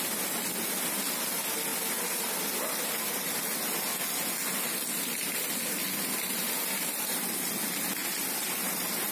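Heavy rain falling steadily outside: an even, continuous hiss of a downpour on the ground and surfaces.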